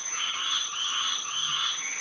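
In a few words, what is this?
frog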